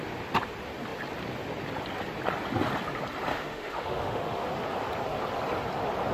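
Shallow stream water running over stones, with splashing as a person wades barefoot through it; a sharp knock about half a second in and a few short splashes around two and a half to three and a half seconds in.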